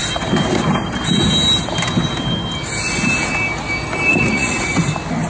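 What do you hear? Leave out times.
Firefighter breathing hard through an SCBA mask.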